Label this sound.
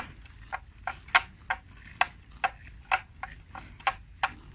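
grazing buffalo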